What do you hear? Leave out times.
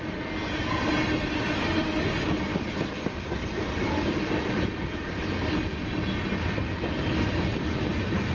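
Freight cars (gondolas, tank cars and a covered hopper) rolling past at close range.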